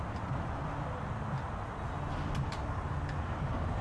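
Steady rushing background noise, with two sharp clicks close together about two and a half seconds in.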